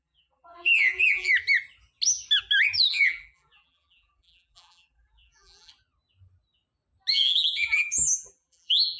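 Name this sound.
thrush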